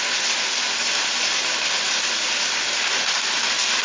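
Thin chicken breasts frying in a skillet: a steady sizzle with fine crackling.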